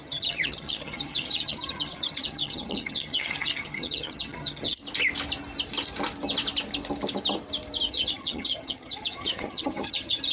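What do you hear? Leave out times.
A brood of ducklings peeping constantly, many short falling peeps overlapping, while they crowd round to peck at food. A faint steady hum lies underneath.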